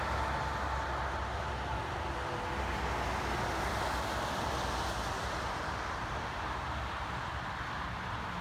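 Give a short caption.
Steady interstate highway traffic: tyre and engine noise of passing cars and trucks.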